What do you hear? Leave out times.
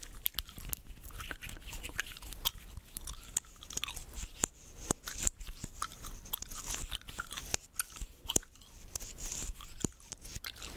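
Gum being chewed right at the microphone: a dense, uneven run of quick mouth clicks.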